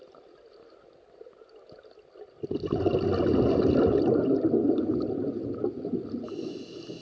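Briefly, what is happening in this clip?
Scuba diver's breathing heard underwater.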